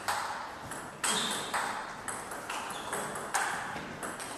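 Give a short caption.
A table tennis rally.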